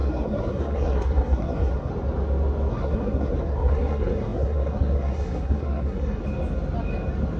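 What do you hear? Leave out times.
Alstom Citadis tram running on its rails, heard from inside the car: a loud, steady low rumble with a faint motor hum over it.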